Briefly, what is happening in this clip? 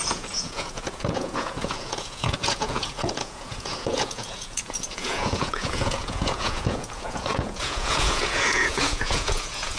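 Siberian husky pawing and biting at a cardboard box: irregular sharp knocks and scrapes of claws and teeth on the cardboard.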